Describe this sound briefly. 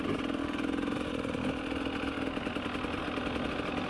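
300 cc two-stroke enduro motorcycle being ridden, its engine revving up and down with the throttle and gear changes.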